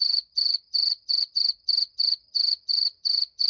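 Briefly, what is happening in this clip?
A cricket chirping loudly.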